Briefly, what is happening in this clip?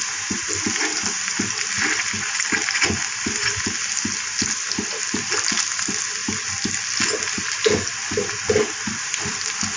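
Battered cauliflower pakoras deep-frying in hot oil with a steady sizzle. Many quick clicks and scrapes come from a metal spatula turning them against the pan.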